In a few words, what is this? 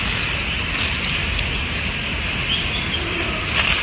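leaf litter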